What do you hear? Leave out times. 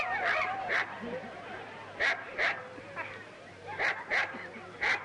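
Police Alsatian barking in a run of about ten sharp barks as it chases a man playing a thief.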